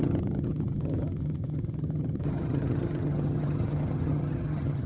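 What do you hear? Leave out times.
Kawasaki Ninja 650's parallel-twin engine running under way and accelerating.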